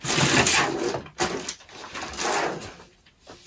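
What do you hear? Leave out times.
Plastic bags of model-kit parts rustling and crinkling in uneven bursts as they are picked up and laid out on a table.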